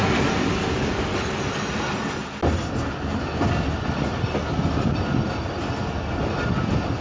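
Pakistan Railways ZCU-30 diesel-electric locomotive 6307 and its passenger coaches passing at close range: a loud, steady rumble, heaviest as the locomotive goes by at the start, then the coaches rolling past with repeated wheel knocks about once a second.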